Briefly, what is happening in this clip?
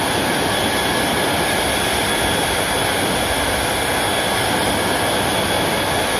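Handheld hair dryer blowing steadily, a constant airy rush with a faint high whine.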